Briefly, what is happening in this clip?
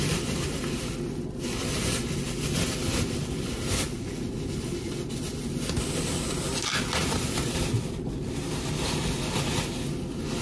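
Kitchen handling noises: a series of separate knocks and clunks, like cupboard doors and utensils, as a cutting board and chef's knife are fetched and set down on a glass-top stove.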